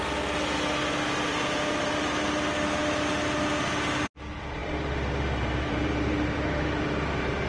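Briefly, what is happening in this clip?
Boat travel lift's engine running steadily as the hoist drives along with a boat in its slings, with a steady whine over the drone.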